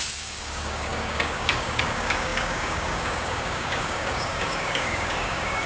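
Steady background noise at a railway level crossing with its barriers down and no train passing yet, overlaid with short, irregular ticks a few times a second.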